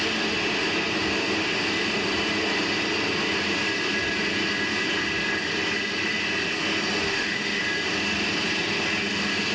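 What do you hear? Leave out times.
Homemade band saw driven by a 4 kW electric spindle, running with a loud, steady whine as its rusty blade saws through a polystyrene block.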